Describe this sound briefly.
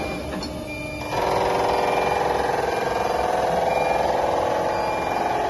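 Automatic tube-end boring and chamfering machine working through a cycle.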